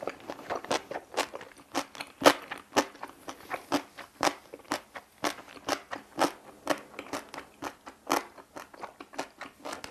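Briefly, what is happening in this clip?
Close-miked chewing of a mouthful of napa cabbage kimchi with boiled pork.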